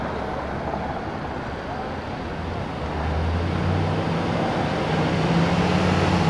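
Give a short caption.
City street traffic: a steady hum of road noise.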